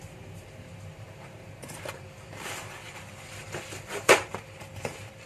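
Paper towel roll being handled close by: paper rustling that starts about two seconds in, a sharp knock about four seconds in, and a smaller one near the end, over a low steady hum.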